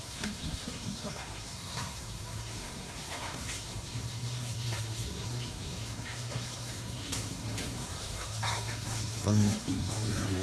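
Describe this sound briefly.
A faint steady hiss with a few short, soft vocal sounds scattered through, each falling in pitch.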